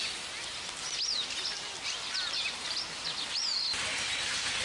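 Small birds chirping, a string of short rising-and-falling calls over a steady outdoor background hiss. About four seconds in the chirping stops and only a steady hiss is left.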